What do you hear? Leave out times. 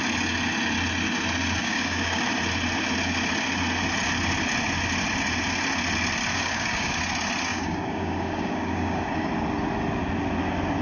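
FMWorld crawler combine harvester running, its engine loud and steady.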